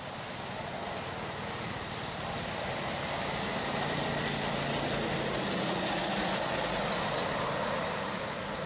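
A motor vehicle passing by: its engine hum and road noise swell to a peak about five or five and a half seconds in, then fade away.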